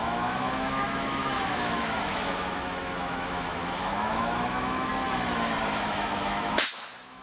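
A single sharp hunting-rifle shot about six and a half seconds in, fired up into the tree at a monitor lizard, over a steady droning hum that slowly wavers in pitch. Everything dips sharply in level just after the shot.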